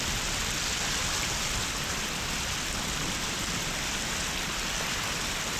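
Steady hiss of a shallow stream running over gravel.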